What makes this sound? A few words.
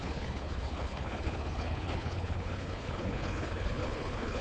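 motorcycle engine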